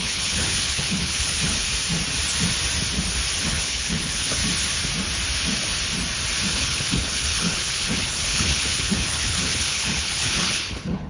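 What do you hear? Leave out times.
Steam from the GWR Manor-class 4-6-0 Odney Manor hissing loudly past the carriages as the train runs, with a regular low beat underneath.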